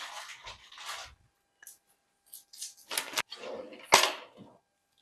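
Groceries being handled and put away: rustling, then two sharp knocks about three and four seconds in, the second the loudest.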